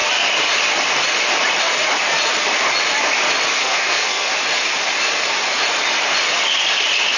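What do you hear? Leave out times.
Many loose aluminium caps clattering through a running cap-feeding line, an inclined elevator conveyor and feeder bowl for a cap knurling machine: a dense, steady rattle with no break.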